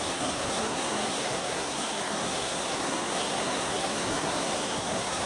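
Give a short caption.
Tall cascading waterfall pouring over rock into its pool: a loud, steady rush of falling water that does not change.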